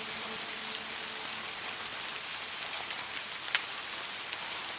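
Steady rain with individual drops ticking close by, one louder drop about three and a half seconds in.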